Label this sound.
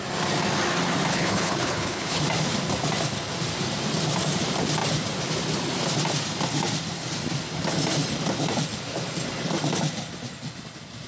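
train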